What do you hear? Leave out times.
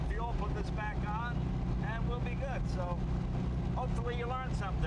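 Honda Z600's small air-cooled two-cylinder engine running steadily at cruising speed, a constant low drone heard inside the small cabin. Voices and laughter are heard over it.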